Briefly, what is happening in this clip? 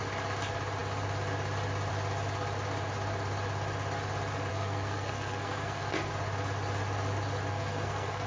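Steady, unchanging machine hum at one pitch.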